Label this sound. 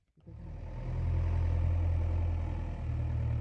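diesel engine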